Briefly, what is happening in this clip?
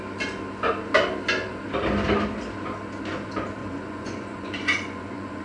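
Dishes and utensils being handled and washed at a kitchen sink: a series of clinks and knocks.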